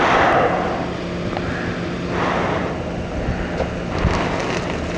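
Wind blowing across the camera microphone, with a sudden louder whoosh just after the start that fades within about half a second and a softer swell near the middle.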